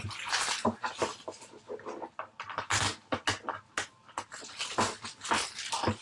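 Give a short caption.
Packaging being handled and torn open: a sealed trading-card box is unwrapped and opened and its silver foil pack is pulled apart. Irregular crinkling and crackling comes in clusters, with sharp snaps and short pauses.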